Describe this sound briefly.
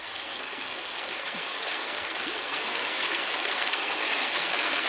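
Fast-flowing river current running over stones.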